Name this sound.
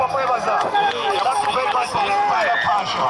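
rally car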